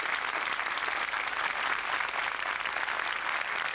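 A large crowd applauding, a dense, steady clapping.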